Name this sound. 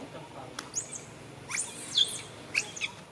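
animal calls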